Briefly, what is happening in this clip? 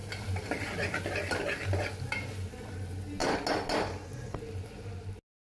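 A spoon stirring cluster beans and onions frying in an aluminium pressure cooker.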